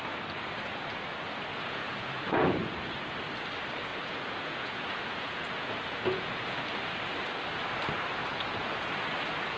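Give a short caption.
Steady heavy typhoon rain pouring outside.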